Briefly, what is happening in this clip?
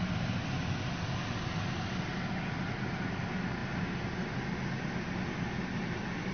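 Steady rushing noise inside the cabin of a 2015 Nissan X-Trail with its four-cylinder engine running.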